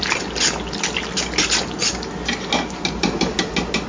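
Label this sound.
spoon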